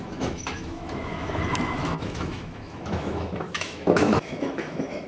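Hotel lift running, a steady low rumble in the cabin, with a loud clunk near the end as the rumble stops and the lift arrives with its doors opening.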